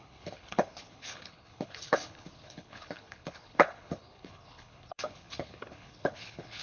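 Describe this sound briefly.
Wooden pestle pounding in a wooden mortar.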